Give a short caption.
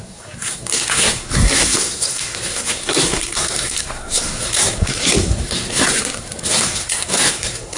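Hands squishing, folding and stretching fluffy slime mixed with foam beads: a run of irregular crackles and pops.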